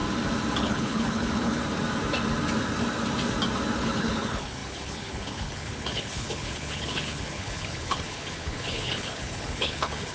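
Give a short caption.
Gas wok burner running at full flame under a carbon-steel wok, with noodles sizzling as they are stir-fried.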